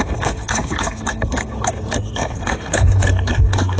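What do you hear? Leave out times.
Irregular small clicks and taps of screws and plastic cover parts being handled and fitted to a jet boat's throttle and shift control housing, over a low rumble.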